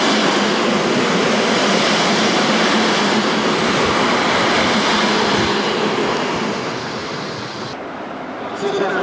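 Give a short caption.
Locomotive-hauled passenger train passing close by on the adjacent track.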